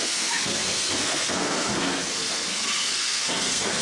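A steady, loud hiss that does not change over the whole stretch, with a few faint brief knocks underneath.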